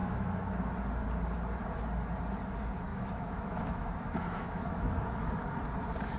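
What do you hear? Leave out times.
Wind buffeting the built-in microphone of a ThiEYE T5e action camera, a steady low rumble.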